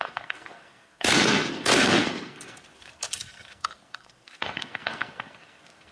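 Two shotgun shots fired about two-thirds of a second apart, a skeet double, each with a long echoing tail. A softer sharp knock comes just before them, and a few lighter clicks and knocks follow.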